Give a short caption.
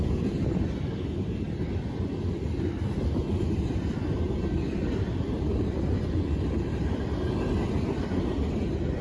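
Covered hopper cars of a freight grain train rolling past at trackside: a steady loud rumble of steel wheels on rail, with scattered faint clicks from the wheels.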